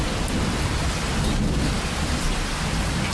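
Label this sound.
thunderstorm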